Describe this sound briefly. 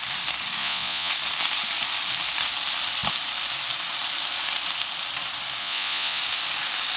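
Sliced pork and onion sizzling in a nonstick frying pan as they are stir-fried with a wooden spatula, with occasional taps and scrapes of the spatula on the pan.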